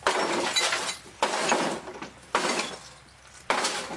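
Sledgehammer smashing into wreckage of a CRT television and a wooden table: four blows about a second apart, each a sharp crash with a clatter of breaking glass and debris.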